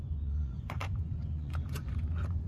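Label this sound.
hand tools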